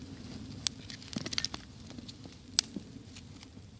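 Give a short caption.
Small fire of dry grass and twigs crackling, with about a dozen sharp, irregular pops and snaps over a steady low rushing noise.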